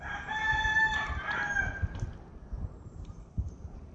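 A rooster crowing once, a single call of about two seconds that drops slightly in pitch toward its end. Soft low thumps sound under it.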